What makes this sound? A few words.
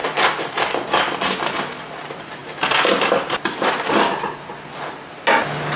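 bread crust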